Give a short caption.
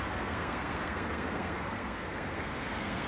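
Steady outdoor background noise: a low rumble under an even hiss that swells and eases gently, with no distinct single event.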